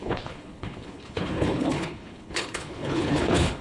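Handling noise: irregular rustling and shuffling as a bowl and spoon are moved about, with a couple of light knocks in the second half.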